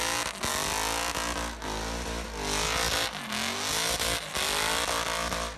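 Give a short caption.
V8 burnout car's engine revving hard as its rear tyres spin and squeal on the pad, the engine note swinging up and down.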